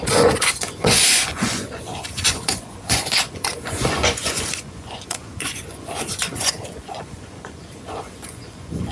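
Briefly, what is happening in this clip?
Paper rustling and crinkling as cut-out paper pieces are handled, folded and set down, with scattered taps and clicks.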